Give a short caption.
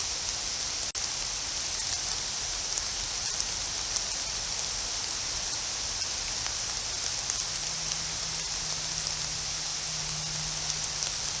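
Steady rain falling on forest foliage, an even hiss with scattered ticks of individual drops.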